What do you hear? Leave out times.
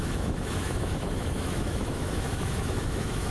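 Steady rumble of a moving vehicle on a paved road, with engine, tyre and wind noise on the microphone.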